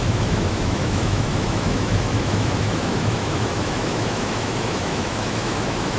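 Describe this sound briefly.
Niagara Falls: a dense, steady rush of falling water without a break.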